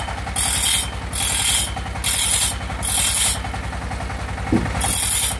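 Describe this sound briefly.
A homemade grinder, a small electric motor spinning an abrasive wheel, sharpening a sawmill band saw blade one tooth at a time.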